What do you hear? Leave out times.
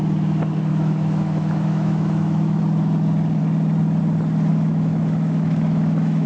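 A car engine running at steady highway speed, heard from inside the cabin with wind and road noise.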